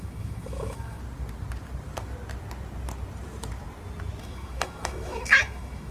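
Norwegian Forest cat giving one short, loud call near the end, with a fainter small sound of its own about half a second in. Scattered faint clicks come in between.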